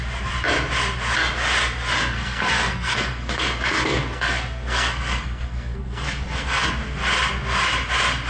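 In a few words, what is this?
mortar screeding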